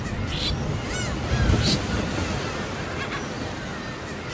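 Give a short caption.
Several birds calling.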